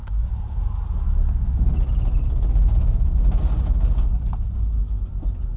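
Truck engine and road noise heard from inside the cab while driving, a low rumble that grows louder about one and a half seconds in.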